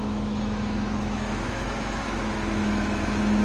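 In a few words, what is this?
crane engine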